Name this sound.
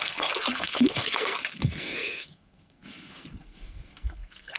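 fish splash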